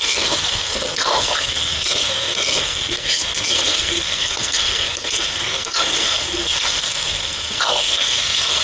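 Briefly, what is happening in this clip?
Chicken pieces and green chillies sizzling as they fry in a wok.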